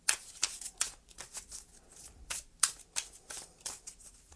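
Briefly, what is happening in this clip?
A deck of tarot cards being shuffled by hand: a run of quick, irregular clicks as the cards slap and slide against each other.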